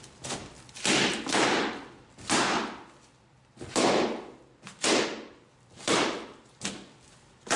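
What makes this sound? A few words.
balloon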